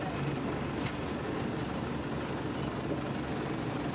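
Steady rumble of a vehicle's engine and road noise heard from inside the moving vehicle, with a brief click about a second in.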